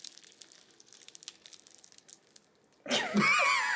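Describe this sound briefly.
Flaky croissant pastry crackling softly as it is torn open by hand.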